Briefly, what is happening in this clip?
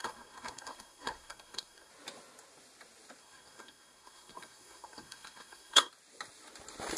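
Scattered light clicks and taps of small hard objects being handled.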